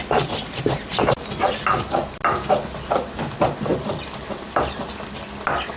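Stone pestle grinding dried chiles with garlic and salt in a volcanic-stone molcajete: irregular scraping strokes with short clicks of stone on stone, a few each second.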